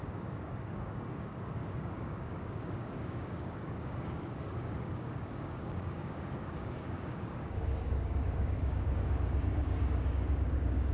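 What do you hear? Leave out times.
Low rumble of large passenger ferries' engines heard across the water, with a faint steady hum.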